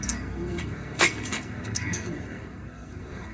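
Surveying tripod's leg clamps being tightened by hand: a few light clicks and knocks, the sharpest about a second in.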